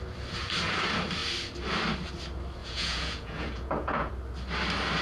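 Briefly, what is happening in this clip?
MDF subwoofer enclosure sliding and scraping across a wooden workbench in several separate pushes.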